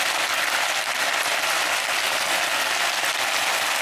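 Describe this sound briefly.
Chicken pieces frying in a pan: a steady, crackling sizzle.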